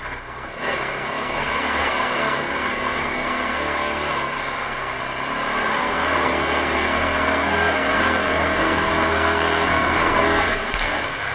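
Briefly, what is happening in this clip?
Taotao 150cc ATV's single-cylinder four-stroke engine running under throttle while riding, its pitch rising and falling.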